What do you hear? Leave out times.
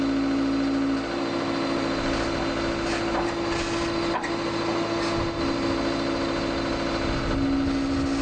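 Compact track loader's diesel engine running steadily, with a few knocks as a cant hook works a big log.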